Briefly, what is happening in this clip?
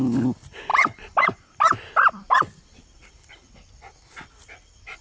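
Young dogs barking at an armadillo holed up in its burrow.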